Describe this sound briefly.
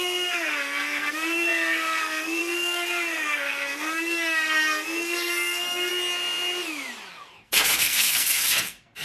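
Bosch POF 1200 AE plunge router running, its high whine dipping in pitch each time the bit bites into the ash.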